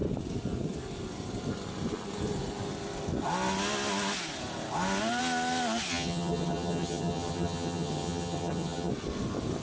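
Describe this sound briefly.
Pole chainsaw cutting tree branches, revving hard in three bursts whose pitch rises and sags as the chain works, over a steady running hum.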